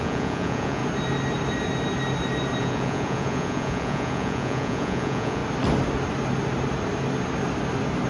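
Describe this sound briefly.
Light rail train in an underground station.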